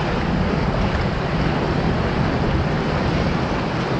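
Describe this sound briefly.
Sea water washing and lapping against the rocks of a jetty, with wind buffeting the microphone: a steady rush of surf and wind noise.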